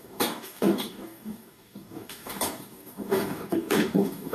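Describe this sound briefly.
Unboxing noises: plastic wrapping rustling and crinkling, with scattered knocks and bumps of the vacuum cleaner's body against its cardboard box.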